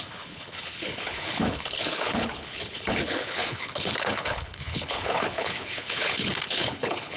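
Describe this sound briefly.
Irregular crunching, scraping and knocking of sand and stones being dug and moved by hand.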